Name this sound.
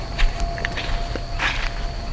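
footsteps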